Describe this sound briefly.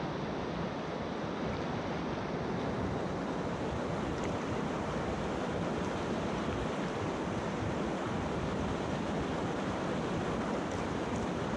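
River water rushing steadily over a pebble bed, an even, unbroken rush.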